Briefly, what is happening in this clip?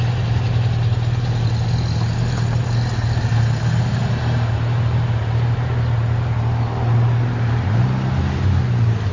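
Porsche engines idling close by with a steady low hum as the cars pull out onto the road one after another.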